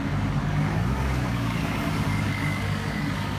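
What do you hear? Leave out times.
Mazda SKYACTIV-D 2.2-litre turbodiesel four-cylinder in the SpeedSource Mazda prototype race car, first a low rumble as the car rolls slowly.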